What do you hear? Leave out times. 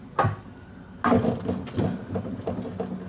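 A silicone spatula stirring thick banana-and-jaggery halwa in a stainless steel pan: two short taps on the pan.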